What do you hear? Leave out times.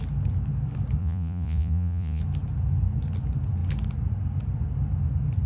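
A package being worked open by hand, tough to open: crinkling packaging with scattered clicks and crackles, over a steady low hum.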